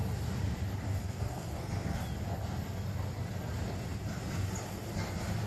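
Cars of a CSX freight train rolling past on the rails: a steady low rumble of wheels and trucks on the track.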